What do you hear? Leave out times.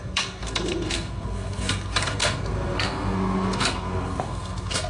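Lever-action citrus press being worked over and over, squeezing citrus halves into a metal cup: repeated sharp metal clacks, often in quick clusters of several.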